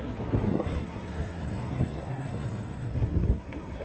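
Busy city street noise: a steady low rumble of traffic and passers-by, with a faint high-pitched squeal for a second or two in the middle.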